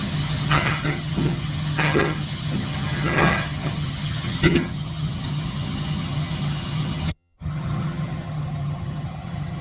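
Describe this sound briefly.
Meat and onion sizzling steadily in a frying pan, over a steady low hum.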